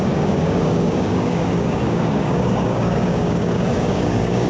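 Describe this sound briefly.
Racing mini bike's small engine running hard, its pitch climbing and dropping over and over as the rider works the throttle through a lap.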